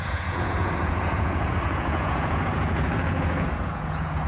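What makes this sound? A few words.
car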